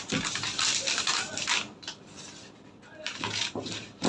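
Scissors cutting through a brown paper pattern: a quick run of snips and paper crackle over the first two seconds, a short pause, then a few more near the end.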